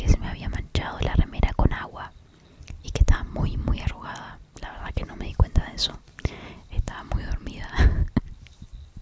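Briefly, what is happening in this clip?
Whispered speech, delivered close to the microphone in runs with short pauses, with many small clicks throughout.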